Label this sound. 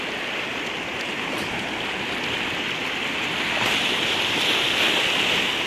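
ocean waves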